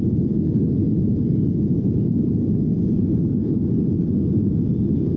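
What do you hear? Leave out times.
Steady low rumble of engine and airflow noise inside the cabin of a Boeing 737-800 climbing after takeoff, its CFM56-7B engines under climb power. The level stays even throughout.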